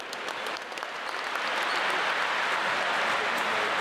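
Arena crowd applauding, with sharp separate claps standing out in the first second or so before settling into a steady wash of applause.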